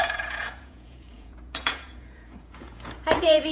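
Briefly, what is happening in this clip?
A utensil knocking and scraping against a small metal can as chipotle peppers in adobo sauce are emptied into a blender cup, in many short clicks and taps.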